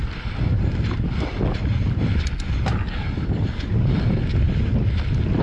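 Wind buffeting a GoPro's microphone over the rumble of a Pyga Hyrax mountain bike's tyres rolling fast down a dirt singletrack trail, with a few sharp clicks and rattles from the bike about two seconds in.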